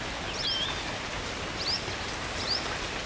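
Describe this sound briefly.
Outdoor forest ambience.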